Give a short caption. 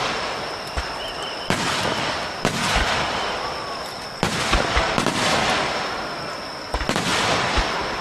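Aerial firework shells bursting in a rapid-fire starmine barrage.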